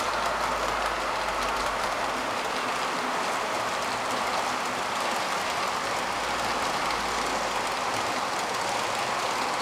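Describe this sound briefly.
OO gauge model freight train running along the layout's track: a steady rolling rattle of small metal wheels on rail, with fine clicking running through it.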